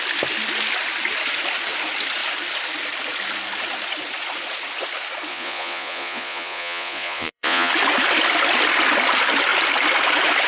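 Steady running water of a shallow rocky river. The sound cuts out for an instant about two-thirds of the way through and comes back louder.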